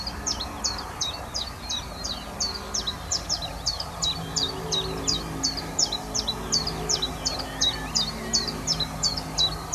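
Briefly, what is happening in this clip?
Common chiffchaff singing.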